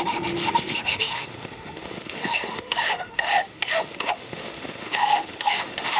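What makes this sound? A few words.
file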